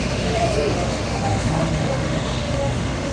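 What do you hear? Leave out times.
Heavy sanitation trucks' diesel engines running steadily at low speed as the fleet rolls past, with indistinct voices of onlookers in the background.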